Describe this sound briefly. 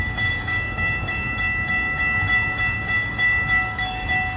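Amtrak passenger train hauled by a Siemens Charger diesel locomotive approaching and passing at speed.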